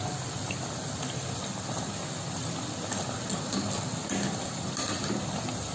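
Breaded potato balls deep-frying in hot oil, with a steady sizzle. In the second half a wire skimmer clicks against the pot and the balls several times.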